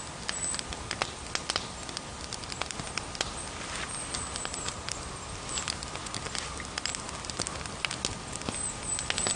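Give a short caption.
Small wood fire crackling, with irregular sharp snaps and pops.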